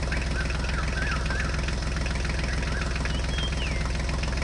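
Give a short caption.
Birds chirping and calling over a low background hum.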